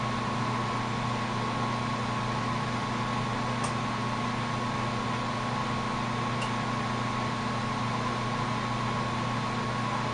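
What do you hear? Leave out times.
Steady hiss of a glass lampworking torch flame over a constant low hum and a thin steady tone, with a couple of faint ticks.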